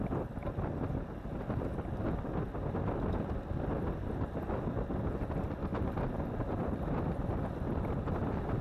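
Wind buffeting the microphone of a bike-mounted camera while riding at speed, with a steady rush of tyre and road noise and scattered small clicks and rattles.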